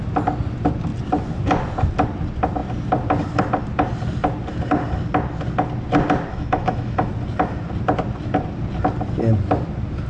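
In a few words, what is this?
mechanism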